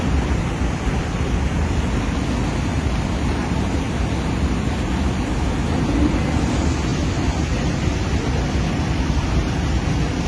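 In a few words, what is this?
floodwater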